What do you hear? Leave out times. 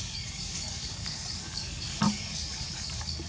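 Forest ambience dominated by an insect's steady, rapidly pulsing high trill over a low rumble. A few sharp clicks or snaps come through.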